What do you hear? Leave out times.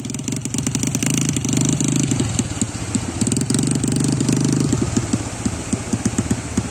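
A speedboat engine running unevenly, with a fast, irregular pulsing throb, over the hiss of surf breaking on the beach.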